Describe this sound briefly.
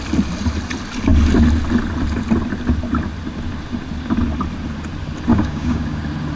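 Kayak running through choppy, rippling river water: water slapping and rumbling against the hull, with scattered small knocks.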